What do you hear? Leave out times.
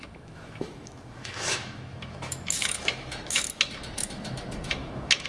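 Hand socket ratchet clicking in quick runs of strokes as the bolts holding the bell housing to a Model A Ford transmission are backed out.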